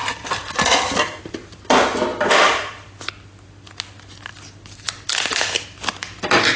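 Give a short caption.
Plastic crinkling, rustling and tearing in irregular bursts as a zip-lock bag of blue slime is handled and opened and the slime squeezed out, with short quiet pauses between bursts.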